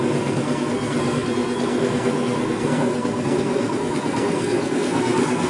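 A workshop piston air compressor running steadily, a constant mechanical drone.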